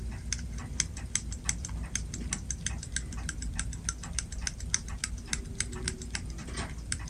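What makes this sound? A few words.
watch crown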